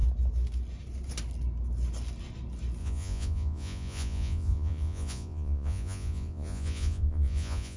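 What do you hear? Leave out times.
Kitchen knife scraping the spines off a nopal (prickly pear cactus pad) in many short, uneven strokes, with a plastic bag crinkling beneath. A steady low hum runs underneath.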